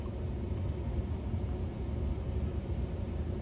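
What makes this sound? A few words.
rumble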